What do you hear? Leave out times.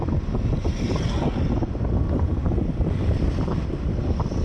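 Loud, steady wind rumble on the microphone of a moving camera, mixed with road noise.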